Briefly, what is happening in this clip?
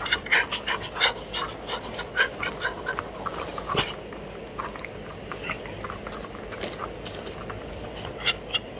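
Two small pet dogs greeting excitedly at close range: panting and whimpering, with many short clicks and taps.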